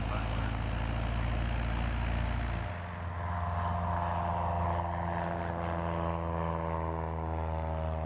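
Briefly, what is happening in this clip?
Cessna 172S Skyhawk SP's four-cylinder Lycoming engine and propeller at full takeoff power, growing louder as the plane rolls closer down the runway.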